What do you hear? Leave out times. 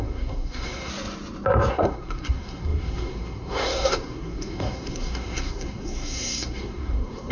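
Bamboo cutting board slid across a kitchen worktop and set down, with rubbing and a few sharp wooden knocks.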